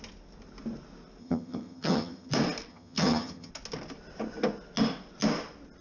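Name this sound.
axe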